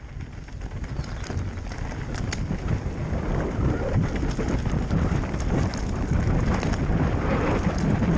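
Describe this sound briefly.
Mountain bike riding fast down a loose gravel and rock trail: tyres crunching and rattling over stones, with a few sharp clicks from the bike and steady wind buffeting the microphone.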